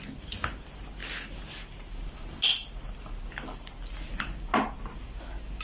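A metal spoon digging into a glass ramekin of baked apple crumble: faint scraping with two sharp clinks against the glass, the louder about two and a half seconds in and another near five seconds in.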